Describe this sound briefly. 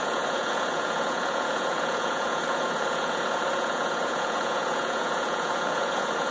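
Home-movie film projector running steadily: a continuous mechanical running noise with a steady hum, unchanging throughout.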